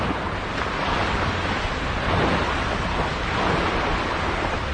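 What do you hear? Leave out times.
Sea water washing and surging, swelling and fading several times, over a steady low rumble of wind buffeting the microphone.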